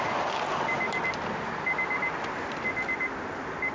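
A 2009 Honda Civic's door-open warning chime: a short pattern of about four quick high beeps, repeating about once a second. It shows that the battery still has charge. A brief rush of noise comes about half a second in.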